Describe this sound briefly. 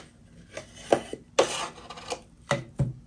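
Hands handling toy packaging: a series of irregular taps and clicks.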